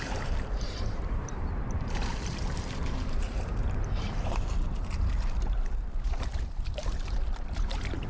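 Wind rumbling on the body-worn microphone, with scattered splashes as a hooked smallmouth bass thrashes in shallow water at the bank.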